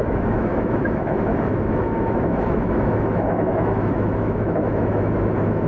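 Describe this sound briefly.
Keio 8000 series electric train running at speed, heard from inside the car: a steady rumble of wheels on rail with a thin whine that sinks slightly in pitch.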